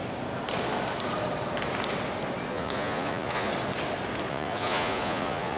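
Badminton rackets striking a shuttlecock during a rally: a string of sharp hits, roughly one a second, over the steady murmur of spectators in a large hall.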